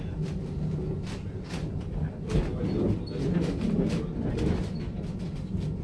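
Heidelberger Bergbahn funicular car running on its rails, heard from inside the car: a steady low rumble with sharp clicks and knocks from the wheels and track every second or so.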